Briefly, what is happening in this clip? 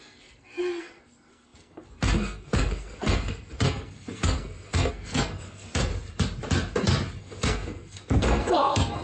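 Small basketball being dribbled on a hard floor in a small room.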